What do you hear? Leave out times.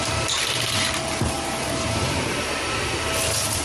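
Vacuum cleaner running with a steady motor whine.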